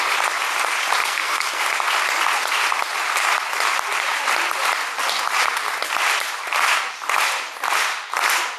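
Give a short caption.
Audience applauding.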